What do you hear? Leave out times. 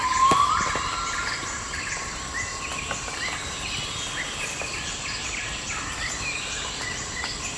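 Outdoor bush ambience with small birds chirping.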